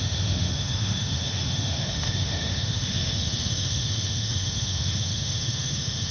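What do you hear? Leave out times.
Steady chorus of insects buzzing continuously at a high pitch, over a low steady rumble.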